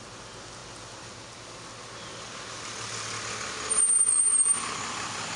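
A road vehicle going by outside, its noise growing steadily louder, with a brief shrill brake squeal about three and a half seconds in.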